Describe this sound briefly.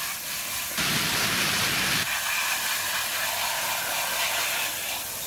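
Garden hose spray nozzle jetting water onto plastic toys in a plastic basket.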